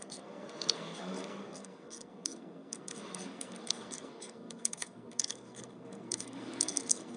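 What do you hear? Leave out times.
Hand ratchet clicking in runs of quick clicks as the bolts holding an intake plenum spacer are tightened down.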